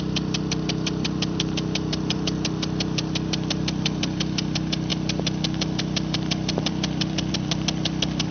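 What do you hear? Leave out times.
A 5 hp petrol engine driving a water pump runs steadily at a constant speed, feeding an impact sprinkler.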